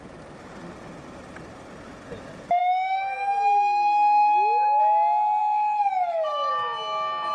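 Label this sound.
fire engine siren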